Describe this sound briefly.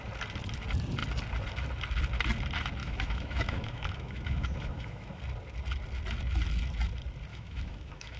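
Wind buffeting the microphone and tyre rumble while riding along a concrete road, with light rattling clicks throughout.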